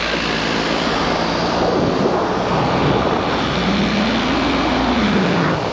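Air Conception Nitro paramotor's two-stroke engine and propeller running in flight, with airflow noise. About three and a half seconds in, its pitch rises and falls back once.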